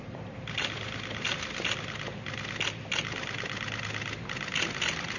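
Press cameras' shutters firing in rapid bursts, with several single sharp clicks, over a steady hangar hum.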